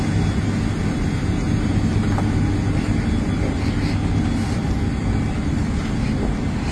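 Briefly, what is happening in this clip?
Steady hum of a South Western Railway electric train standing at the platform.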